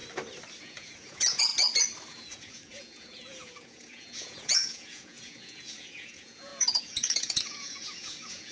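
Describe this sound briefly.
A flock of lovebirds (Fischer's and black-masked) chattering.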